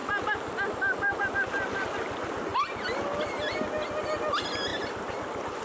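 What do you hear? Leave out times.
Water swishing and splashing around legs wading through a shallow river, with birds calling over it.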